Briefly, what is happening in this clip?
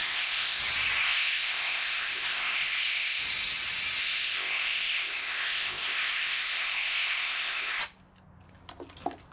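Compressed-air blow gun hissing as it blows dust out of an excavator's metal-mesh inner air filter element.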